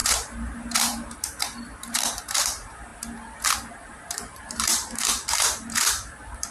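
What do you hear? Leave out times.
Plastic layers of a QiYi & MoFangGe Master Pyraminx, a pyramid-shaped twisty puzzle, clicking and clacking as they are turned by hand.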